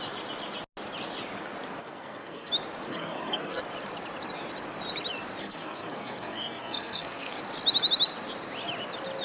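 Small songbirds singing over a steady outdoor hiss: rapid high trills and chirps, busiest in the middle and thinning toward the end.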